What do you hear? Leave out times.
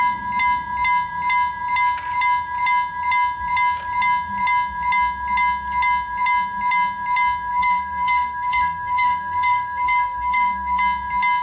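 Norwegian level-crossing warning bell ringing in rapid, evenly repeated metallic strokes, warning of an approaching train as the barriers lower.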